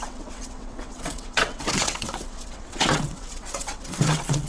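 Shovel digging and scraping through packed rubble and junk, a series of short crunching scrapes about a second apart.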